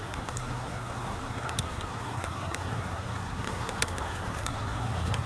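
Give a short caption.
Steady rush of rain and muddy floodwater running across a flooded paved path, with a few sharp ticks of drops and a steady low hum underneath.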